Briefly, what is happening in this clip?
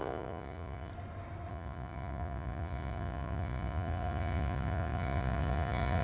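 CSX GE diesel freight locomotive sounding its air horn.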